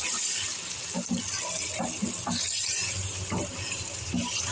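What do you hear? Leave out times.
Chopped tomatoes frying in oil in a stainless steel pan, sizzling steadily, while a wooden spatula stirs them and knocks and scrapes against the pan at irregular intervals.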